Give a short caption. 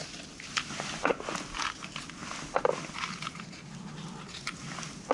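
Scattered sharp clicks and knocks of food, a knife and small bottles being handled on a wooden board.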